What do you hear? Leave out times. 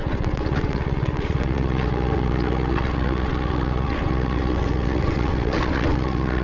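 Yamaha Mio automatic scooter's engine running steadily at low speed along a rough dirt path, with scattered knocks and rattles from the bumps.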